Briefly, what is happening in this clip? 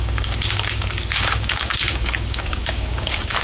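Thin plastic toy wrapper crinkling in the hands as it is squeezed and pulled open, in a run of irregular crackles.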